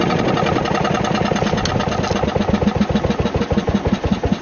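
Fairmont M19 section car's single-cylinder two-stroke engine idling with a slow, even putt-putt of firing beats. A single light click comes about two seconds in.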